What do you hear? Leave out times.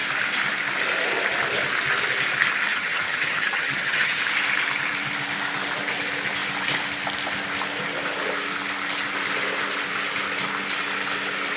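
Tofu deep-frying in large woks of hot oil.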